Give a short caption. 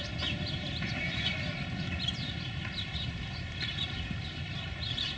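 Distant freight train wagons rolling past, a steady low rumble on the rails, with many short bird chirps scattered over it.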